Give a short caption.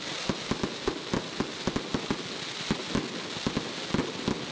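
Fireworks firing and bursting in quick succession.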